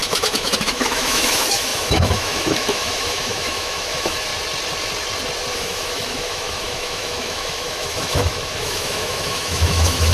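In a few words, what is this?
frying food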